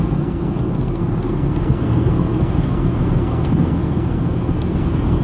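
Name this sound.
vehicle engine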